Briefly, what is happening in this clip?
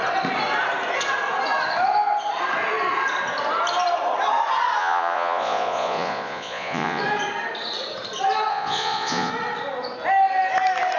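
Basketball being dribbled on a gym's hardwood floor, with the voices of players and spectators over it, echoing in a large hall.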